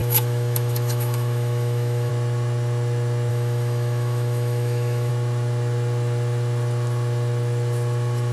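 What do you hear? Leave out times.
Steady low electrical hum.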